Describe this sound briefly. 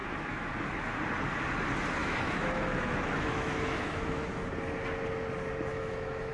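A motor vehicle driving past on a narrow street.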